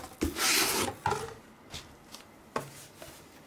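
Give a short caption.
Cardboard box, foam packing blocks and tissue paper rustling, scraping and rubbing as a camera lens is lifted out and unwrapped, with a few sharper knocks.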